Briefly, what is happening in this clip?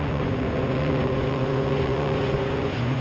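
Motorcycle engine on the move, pulling up through the gears with its pitch climbing in steps.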